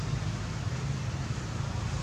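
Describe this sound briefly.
A steady low rumble with an even hiss above it, unchanging throughout, with no monkey calls.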